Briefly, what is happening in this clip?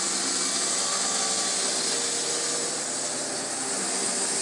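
Rhino 500 band sawmill cutting through a log: its motor drones steadily as the band blade runs through the wood.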